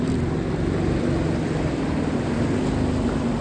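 Yamaha jet ski engine running steadily at low throttle as the craft moves off through calm water.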